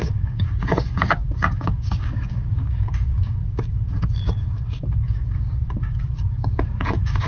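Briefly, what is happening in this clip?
Packed starch powder crunching and squeaking as a series of sharp, irregular clicks that come in clusters, over a faint steady low hum.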